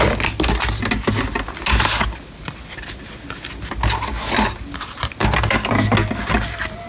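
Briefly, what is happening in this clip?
Paper being trimmed on a sliding-blade paper cutter.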